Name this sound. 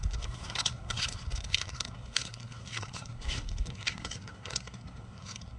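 footsteps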